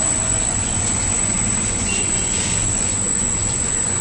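Steady low hum of aquarium air pumps and filters running, with a constant thin high whine over it.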